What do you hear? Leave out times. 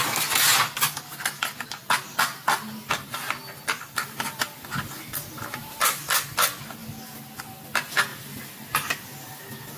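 Small plastic toy pieces and packaging being handled: irregular sharp clicks and taps throughout.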